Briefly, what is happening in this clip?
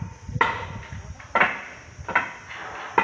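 Steel roof framework being struck again and again.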